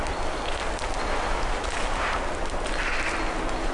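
Footsteps on a flagstone garden path, slow steps about once a second with small scuffs and clicks, over a steady outdoor hiss and low rumble.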